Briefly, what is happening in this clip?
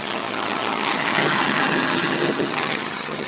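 A John Deere mini excavator's engine running as it digs, with wind noise on the microphone.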